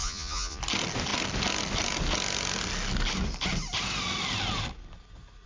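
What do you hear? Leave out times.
A few handling clicks.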